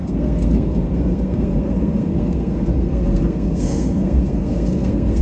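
Cabin noise inside an Airbus A320-200 airliner: a loud, uneven low rumble that cuts off abruptly at the end.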